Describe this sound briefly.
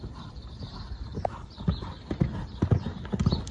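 A pony's hooves cantering on a sand arena surface, a rhythmic run of dull thuds.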